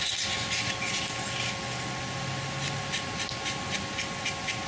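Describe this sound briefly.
A fine paintbrush scratching and dabbing over the embossed stones of a card model arch as a wash is brushed on.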